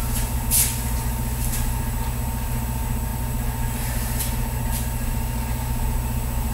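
Steady low hum of room noise, with a few faint brief ticks.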